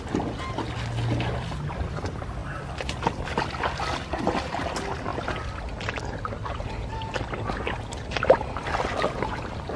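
Wading in rubber boots and digging by hand in shallow muddy water: irregular splashes, sloshes and trickles, the sharpest about eight and a half seconds in.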